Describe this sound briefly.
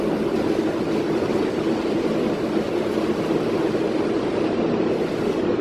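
R188 subway train pulling out and running off into the tunnel: a steady rumble of wheels on rail echoing in the station.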